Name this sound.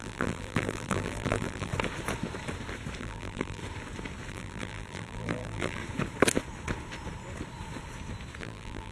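footsteps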